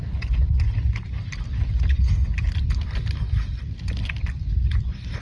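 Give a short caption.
Close chewing and crunching of raw shrimp and raw cabbage leaves by two people: a dense, irregular run of crisp crunches and small wet clicks, with several louder crunches.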